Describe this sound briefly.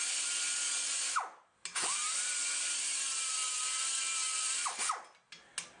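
Die grinder with a small burr whining as it grinds a pressed-in valve seat out of a cast-iron Ford FE 427 Tunnel Port cylinder head.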